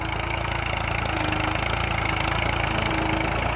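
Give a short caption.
Massey Ferguson 260 tractor's three-cylinder diesel engine running steadily under load, pulling a tined cultivator through the soil.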